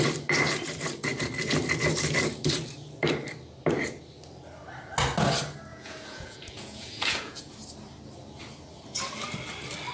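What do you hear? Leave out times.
Stone pestle grinding garlic, turmeric, coriander and salt into a paste on a flat stone mortar (cobek).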